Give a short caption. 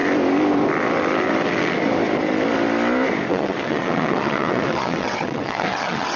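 Off-road motorcycle engine heard from on the bike, revving up and dropping back again and again as it is ridden over rough dirt.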